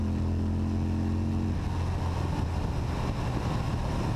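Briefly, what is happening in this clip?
Motorcycle engine pulling along at road speed under steady wind rush on the microphone.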